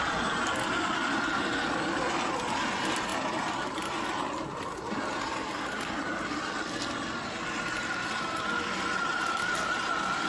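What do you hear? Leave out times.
RC crawler's brushed electric motor and geared drivetrain running steadily.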